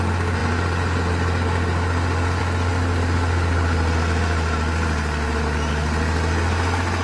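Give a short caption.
Heavy diesel engine of earthmoving machinery running steadily.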